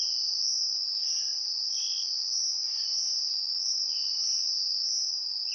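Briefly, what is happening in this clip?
Tropical forest nature soundscape. It opens with a steady hiss.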